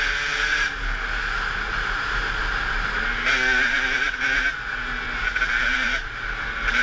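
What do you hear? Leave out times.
KTM EXC 125's single-cylinder two-stroke engine revving under way, its pitch rising and falling over and over as the bike accelerates and backs off, heard from a helmet-mounted camera.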